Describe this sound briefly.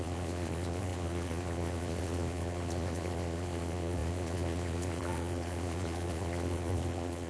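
Hot tub jets running, churning and bubbling the water, over a steady low hum from the pump.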